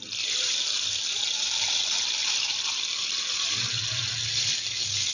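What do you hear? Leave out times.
Granulated sugar poured in a steady stream into water in a steel pot.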